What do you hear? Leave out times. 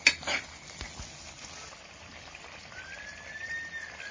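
Chicken karahi gravy simmering and sizzling in a metal pot.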